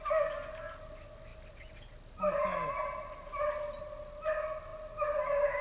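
Hunting dogs baying on a trail: about five long, drawn-out bawls at a steady pitch, from dogs running a beaver race.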